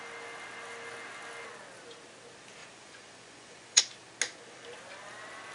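The small motors of a JACESS rechargeable neck twin fan whir steadily, then wind down about one and a half seconds in. Two sharp clicks come from its control button about three and a half seconds in. After the clicks the fans spin back up with a rising whine.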